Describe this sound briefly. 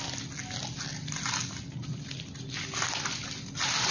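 Aluminium foil crinkling and rustling as it is peeled back by hand from a long wrapped roll.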